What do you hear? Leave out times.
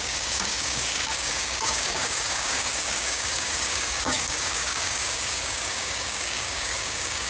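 Cauliflower and potatoes sizzling as they fry in a pan with no water added, a steady hiss, with scattered sharp clicks of a metal fork stirring against the pan.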